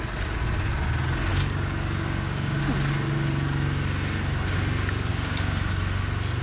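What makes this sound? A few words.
engine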